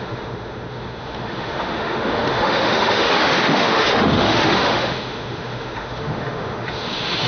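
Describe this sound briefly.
Ocean surf washing onto a sandy shore.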